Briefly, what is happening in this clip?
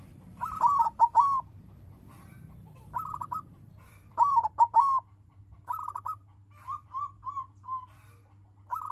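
Zebra dove (perkutut) cooing.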